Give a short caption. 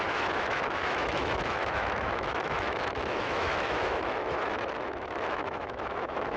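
Heavy wind buffeting the microphone over the noise of a moving vehicle.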